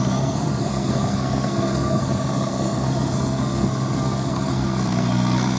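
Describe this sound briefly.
Diesel engine of a JCB 3DX backhoe loader running steadily at a near-constant speed.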